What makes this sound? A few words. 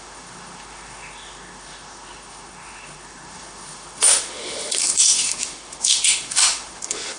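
adhesive tape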